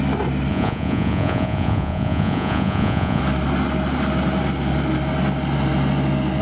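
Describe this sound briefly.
John Deere 317 skid steer's diesel engine running steadily and loudly as the machine drives and turns on gravel.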